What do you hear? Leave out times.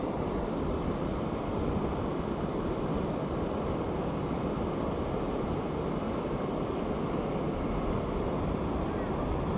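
Steady rushing of a shallow river current flowing over rocks, heard close to the water.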